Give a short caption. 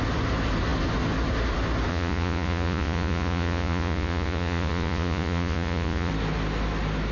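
Land speed race car running at speed on the salt, heard from inside the cockpit: a loud, steady mix of engine and wind noise.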